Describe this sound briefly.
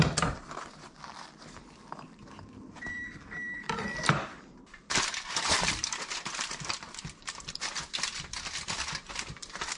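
Fork spreading mashed avocado over a split loaf of bread on aluminium foil.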